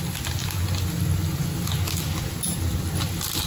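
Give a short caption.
Noodles and vermicelli simmering in a little water in a metal kadhai.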